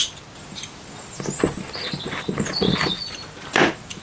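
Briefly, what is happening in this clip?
Aerosol spray paint can.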